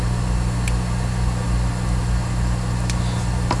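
Steady low electrical hum from the repair bench, with two faint clicks, one about a second in and one near the end, as small test clips are handled.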